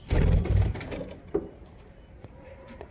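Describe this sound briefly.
Caged pet birds chirping and calling softly.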